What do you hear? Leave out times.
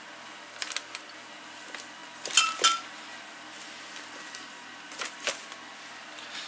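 Scattered light knocks, clinks and rustles of grocery packets and containers being handled in a scooter's under-seat storage compartment.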